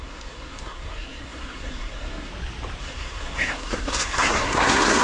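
Steady rush of water in a small canal, with louder, rougher noise near the end.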